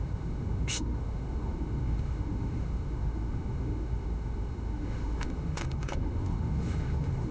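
Steady low rumble of wind and movement on a head-mounted camera's microphone. There is a faint sharp click about a second in, then two sharp clicks a third of a second apart near six seconds in, the loudest sounds here.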